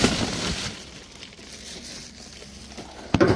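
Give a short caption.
Plastic bin bags rustling and crinkling as gloved hands rummage through them in a wheelie bin, with an occasional knock of items shifting inside.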